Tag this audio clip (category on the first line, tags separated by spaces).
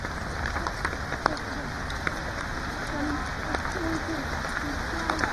Soundscapes > Nature
natural-soundscape modified-soundscape field-recording artistic-intervention weather-data alice-holt-forest phenological-recording sound-installation raspberry-pi soundscape data-to-sound nature Dendrophone